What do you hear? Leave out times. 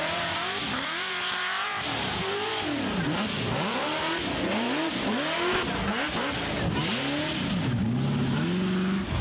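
Rock bouncer race buggy engines revving hard on and off, the pitch swinging up and down again and again as the throttle is worked on a steep dirt climb.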